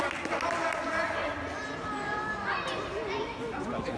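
A quick run of about six sharp cracks within the first second, then children's shouts and chatter in a large indoor sports hall.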